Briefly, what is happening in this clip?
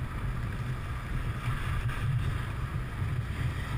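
Wind buffeting the microphone of a skier's helmet camera as a low, uneven rumble, over the steady hiss of skis sliding on groomed snow.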